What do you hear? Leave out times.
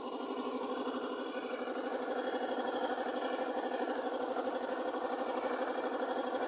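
Tractor engine driving a trailer-mounted air compressor for borewell flushing, running steadily with a high whine over it, as compressed air drives water and foam out of the bore.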